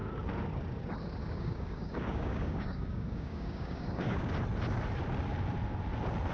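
Go-kart engine running hard at racing speed, heard onboard with wind rushing over the microphone; it gets a little louder about four seconds in.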